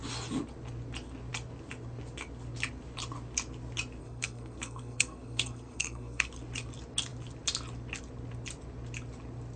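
Close-up crunching and chewing of crispy Goobne Gochu Basasak fried chicken: many short, sharp crunches, about two or three a second.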